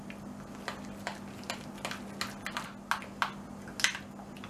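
A spoon clicking against a ceramic bowl while stirring a thin flour-and-water batter to break up lumps, about three clicks a second, coming quicker near the end.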